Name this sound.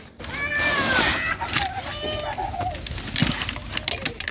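camp chair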